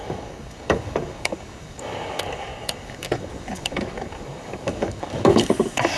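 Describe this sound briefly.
Scattered clicks and knocks of fishing gear being handled in an aluminium boat.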